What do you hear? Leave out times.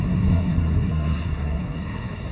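EMD GP38 diesel locomotive's 16-cylinder two-stroke engine running as the unit moves off down the yard track.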